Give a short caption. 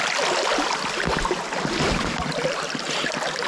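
Shallow river riffle running steadily over gravel.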